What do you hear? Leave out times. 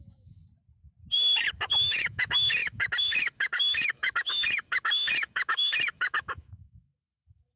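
Grey francolin calling loudly.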